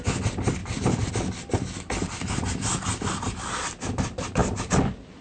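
Flat nylon paintbrush scrubbing acrylic paint onto a stretched canvas in quick back-and-forth strokes, a dry rasping rub, which stops about four and a half seconds in.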